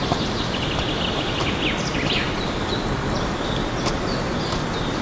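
Steady outdoor background with birds chirping, including a short trill and a couple of quick rising calls in the first half, plus a few faint knocks of a stick jabbing into loose forest soil.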